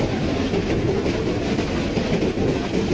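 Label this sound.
train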